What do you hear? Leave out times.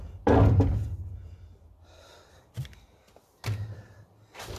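A series of heavy thuds and knocks.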